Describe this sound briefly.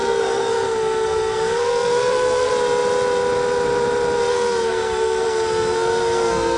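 Electric motors and propellers of a small FPV drone whining steadily, heard from its onboard camera.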